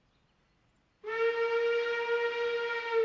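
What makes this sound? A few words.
steam locomotive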